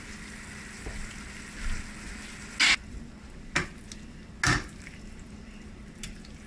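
Fresh linguine being stirred and tossed in a frying pan of shrimp and sauce, with a faint sizzle under it. Three sharp knocks of the utensils against the pan come about two and a half, three and a half and four and a half seconds in.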